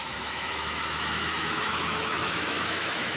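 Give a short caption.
Large intercity diesel bus driving slowly past at close range.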